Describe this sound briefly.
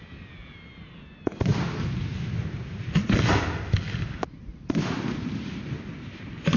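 Aerial firework shells bursting one after another at uneven intervals, a dozen or so sharp bangs, each trailing off in a long rumbling echo.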